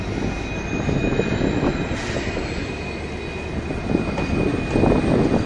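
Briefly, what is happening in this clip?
An Indian Railways passenger train's coaches rolling slowly past, with a steady high whine running underneath.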